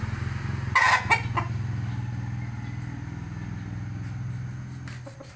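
A rooster gives a short squawk, twice in quick succession about half a second in, over a steady low hum that fades near the end. A few light clicks follow near the end.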